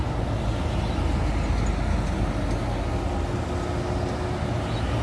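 Tour bus diesel engine running as the bus pulls away onto the road, a steady low rumble mixed with road traffic noise.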